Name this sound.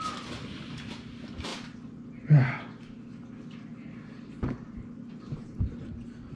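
roasting pan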